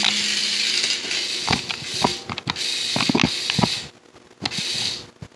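Scattered light clicks and taps of a small toy car being batted and skidding on a concrete floor by kittens, the sharpest about three and a half seconds in. A brief low hum comes at the very start, and a steady hiss underneath drops away about two-thirds of the way through.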